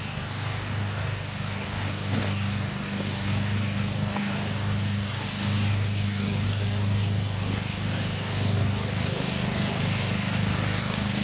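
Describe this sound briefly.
A small engine running steadily, its low hum slowly growing louder.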